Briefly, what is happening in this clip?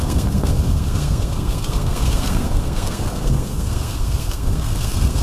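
Wind rushing over a helmet-mounted microphone and an electric scooter's tyres rumbling over a bumpy, leaf-covered dirt trail, with frequent small knocks and rattles from the ride.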